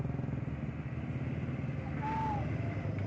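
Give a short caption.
Heavy diesel truck engines running hard under load as chains pull a stuck truck back onto the road.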